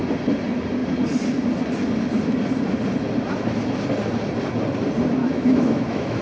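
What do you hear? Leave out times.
Berner Oberland-Bahn passenger train running along the line, heard from inside the carriage: a steady rumble with a few sharp clicks from time to time.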